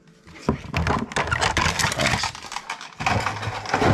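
Cardboard Funko Pop box and its plastic insert being handled and opened: a run of crackling, clicking rustles.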